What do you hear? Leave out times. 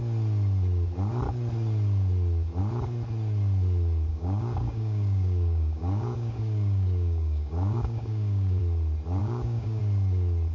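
Audi S1's turbocharged 2.0-litre four-cylinder engine revving through a Cobra Sport resonated stainless steel cat-back exhaust.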